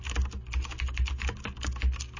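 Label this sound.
keyboard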